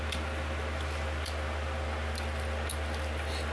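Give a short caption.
Close-up eating sounds from a person eating rice and pork by hand: scattered soft, wet clicks and smacks at irregular intervals, over a steady low hum.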